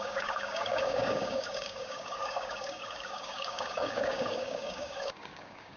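Underwater water noise picked up by a submerged camera: gurgling and bubbling with a few short squeaky glides. About five seconds in it cuts to a much quieter, thin hiss.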